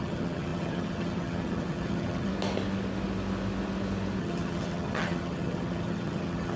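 Steady low machine hum, with two short clicks, the first a little before the middle and the second about two and a half seconds later.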